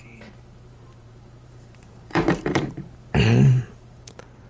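A man's brief mouth clicks, about two and a half seconds in, then a short wordless voiced sound, like a murmur or hum, close to the microphone about a second later, over a faint steady low hum.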